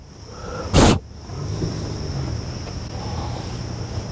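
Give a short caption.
Steady high-pitched drone of an insect chorus.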